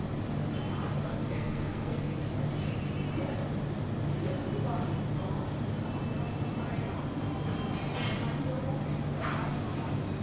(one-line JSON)
{"title": "berlin, hermannplatz: warenhaus, tiefkühlabteilung - the city, the country & me: frozen-food department at karstadt department store", "date": "2008-06-15 00:08:00", "description": "the city, the country & me: june 2, 2008", "latitude": "52.49", "longitude": "13.42", "altitude": "43", "timezone": "Europe/Berlin"}